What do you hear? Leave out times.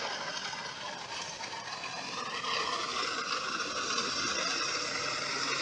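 Tracked 8060 rice combine harvester driving along a road.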